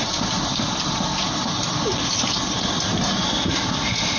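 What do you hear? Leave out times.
Hot oil sizzling with irregular small pops and crackles as a batter-coated bread pakora fries, with faint wet squishing of bread being pressed and turned in thick batter.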